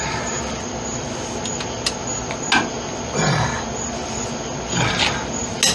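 Metal hand tools working a cylinder head bolt: a couple of single knocks, then five sharp metallic clicks in quick succession, about four a second, near the end.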